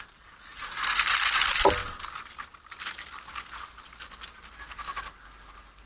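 A sudden rush of rustling and scrabbling as a squirrel and birds bolt in alarm, peaking with one sharp knock about one and a half seconds in, then scattered light rustles and ticks.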